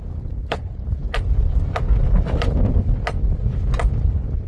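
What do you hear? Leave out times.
A hand hammer striking and chipping stones to shape them for a wall.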